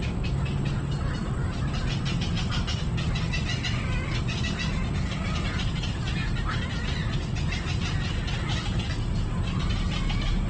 大安森林公園, 大安區 Taipei City - Bird sounds
Next to the ecological pool, Bird sounds, Voice traffic environment
Zoom H2n MS+XY+Sptial audio
Taipei City, Taiwan, 17 August 2016